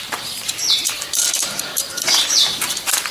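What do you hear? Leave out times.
Irregular metallic clicks and clinks of hand pliers working a connector onto a welding lead, with birds chirping in the background.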